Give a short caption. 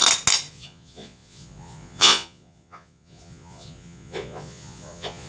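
A spoon clinks and scrapes as minced beef is tipped into a stainless steel frying pan.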